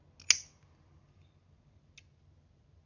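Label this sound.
automatic knife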